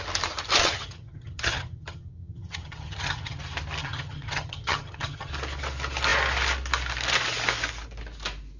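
Rustling and crinkling of a fabric drawstring bag as it is handled, with a bundle of paper cards and tags slid out of it near the end.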